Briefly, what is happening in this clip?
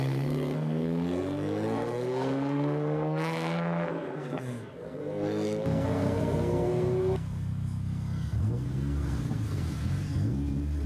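Engines and exhausts of lowered, modified cars pulling out one after another, running steadily.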